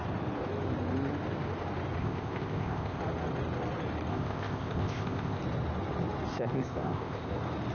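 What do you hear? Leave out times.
Steady traffic noise from a busy multi-lane city street, cars and a bus passing.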